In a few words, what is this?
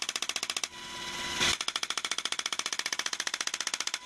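machine gun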